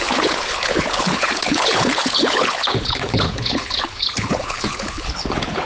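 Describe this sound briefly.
River water splashing and lapping around a fishing kayak, with the splashes of a hooked trout thrashing at the surface.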